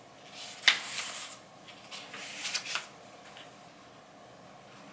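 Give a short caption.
Paper pages of a paperback book being turned by hand.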